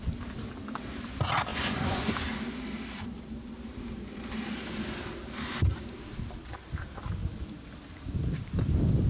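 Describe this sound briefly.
Hatchback tailgate of an Audi S3 Sportback being unlatched and opened: a latch click.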